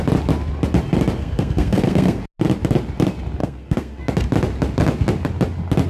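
Fireworks going off in quick succession: a dense run of bangs, pops and crackles, many per second, with the sound cutting out for an instant about two and a half seconds in.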